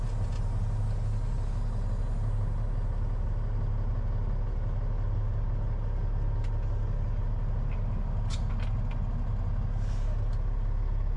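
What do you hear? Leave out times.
Semi truck's diesel engine running steadily.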